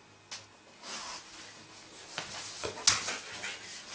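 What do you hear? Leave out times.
Golden retriever mother and her young puppy snuffling and shifting against each other: soft breathy sniffs and rubbing, with a few sharp knocks.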